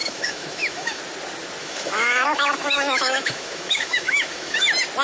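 Children's voices over the steady rush of a rocky stream: one long, nasal yell about one and a half seconds in, then a few short high squeals.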